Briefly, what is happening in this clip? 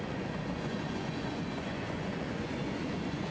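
Freight train rolling past close by: a steady rumble and clatter of wheels on rail.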